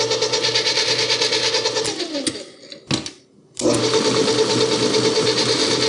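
Hobart N50 stand mixer running steadily with a whine, whipping cream. About two seconds in it is switched off and winds down; a single click follows, and about a second later the motor starts again at full running sound.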